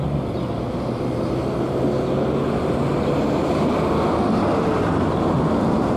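Street traffic noise with a motor vehicle passing by, swelling to its loudest a little past the middle and easing off again.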